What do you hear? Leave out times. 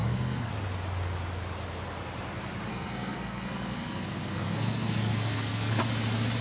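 Monster buggy's engine running as the buggy drives closer.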